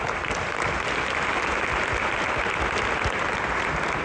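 Audience applauding: many hands clapping at once in a steady, dense patter that breaks out suddenly and keeps on.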